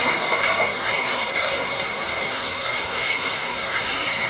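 Wheel flange squeal from a Class 20 diesel locomotive moving slowly on curved track: a steady high squeal that wavers slightly in pitch, over the locomotive's running rumble.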